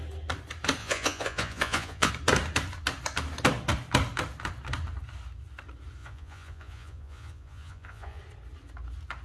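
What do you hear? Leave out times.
Fingertips pressing and patting shortcrust dough into a fluted metal tart tin.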